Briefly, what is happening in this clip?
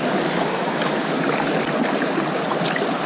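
Shallow river riffle rushing and burbling around an inflatable PVC boat drifting downstream, with a handful of sharper splashes or knocks.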